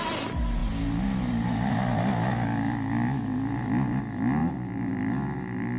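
Dirt bike engine running, its revs rising and falling unevenly.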